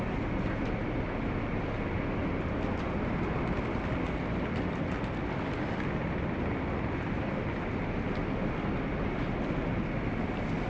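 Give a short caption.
Steady, even rumble of the car ferry Oosado Maru's engines and ventilation, heard inside its passenger decks.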